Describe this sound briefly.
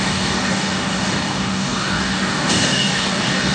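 Steady low machine hum over workshop background noise.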